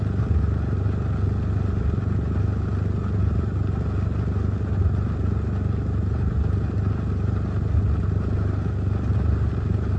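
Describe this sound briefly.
Heavy rain and gusty wind on a car, heard from inside the cabin as a steady low rumble.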